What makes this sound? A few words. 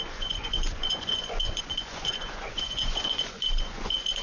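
dog bell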